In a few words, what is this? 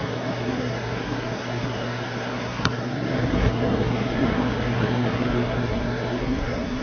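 machine hum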